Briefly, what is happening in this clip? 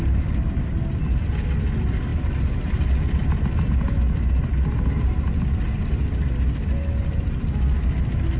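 Storm wind and heavy seas on a tanker's deck: a steady, deep rumble that wavers with the gusts, with faint whistling tones coming and going.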